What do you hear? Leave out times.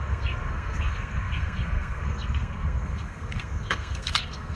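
Outdoor summer ambience.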